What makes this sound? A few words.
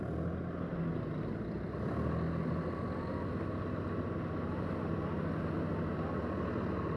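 tractor engine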